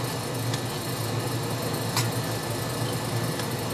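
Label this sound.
pots and pans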